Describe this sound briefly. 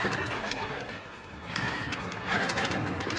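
Polygon Siskiu N9 mountain bike riding down a dirt flow trail: tyres rumbling over the dirt, with a constant clatter of chain and frame knocks over the bumps and wind rushing past the microphone.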